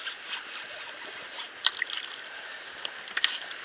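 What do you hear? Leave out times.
Water lapping against the hull of a small fishing boat, with a few sharp clicks and knocks from handling the rod and boat.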